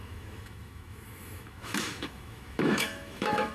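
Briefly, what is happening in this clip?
Stainless steel coin tray and its sheet-metal insert clanking as they are handled.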